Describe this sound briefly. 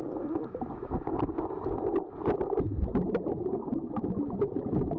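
Muffled underwater noise picked up through a waterproof camera housing: a gurgling, bubbling rumble with scattered knocks and bumps, dipping briefly a few times.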